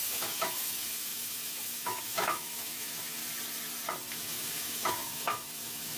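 Raw shrimp sizzling as they brown in butter in a stainless steel pot, stirred with a wooden spoon that knocks against the pot about six times.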